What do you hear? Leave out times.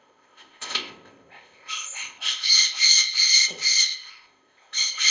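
Caged parrots squawking over and over in harsh calls, with a couple of short whistles among them.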